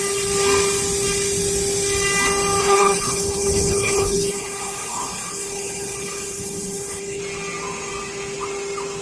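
FW-1325 CNC router's spindle running with a steady whine as its bit engraves letters into a wooden board. Short rising and falling whirs come from the gantry drives as the head moves. The sound drops a little about four seconds in.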